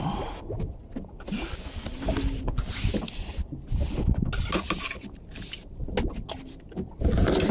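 Steady low rumble aboard a small fishing boat at sea, with sharp clinks of a metal spoon against a plate now and then.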